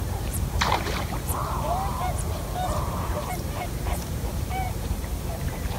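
Wind rumbling on the microphone, with a string of short bird calls starting about half a second in and repeating for a few seconds.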